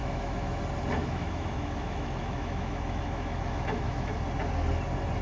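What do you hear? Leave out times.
Side-loading garbage truck's diesel engine running at low speed.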